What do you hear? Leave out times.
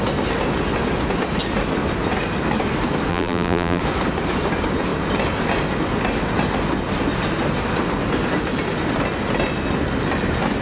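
Freight cars rolling slowly past over a road crossing, wheels clattering and rumbling steadily.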